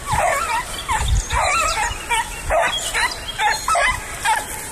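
A dog giving a string of short, high-pitched yelping whines with a wavering pitch, about eight cries in five seconds.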